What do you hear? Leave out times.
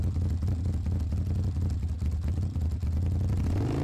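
Ducati Monster 1100's air-cooled L-twin running through an SC-Project CR-T titanium full exhaust.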